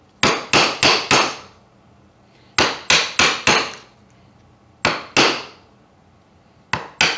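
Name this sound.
mallet and chisel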